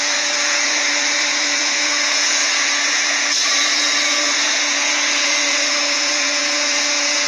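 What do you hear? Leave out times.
CNC router spindle running with a steady whine while a small ball-nose bit makes a finishing pass in wood.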